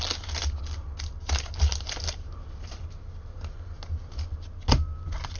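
Foil trading-card pack wrapper crinkling and tearing as it is opened, followed by softer rustling of the cards being handled, with a sharp tap about four and a half seconds in. A steady low hum sits underneath.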